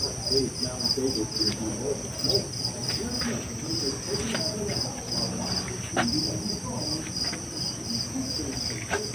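Crickets chirping in a steady rhythm, about three chirps a second, over a continuous high trill of other insects, with a few brief clicks.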